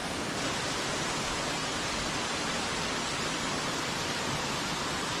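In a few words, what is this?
waterfall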